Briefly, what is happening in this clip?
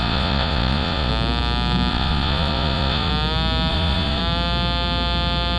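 Breadboard transistor-and-capacitor oscillator sounding a buzzy, dirty sawtooth tone.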